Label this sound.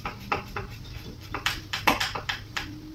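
furniture assembly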